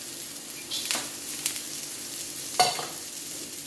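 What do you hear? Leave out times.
Vegetables frying in a black iron wok: a steady sizzle, with a metal spatula scraping and clicking against the pan now and then.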